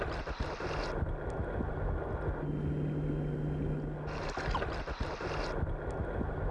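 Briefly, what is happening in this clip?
Underwater recording of a scuba diver's regulator breathing.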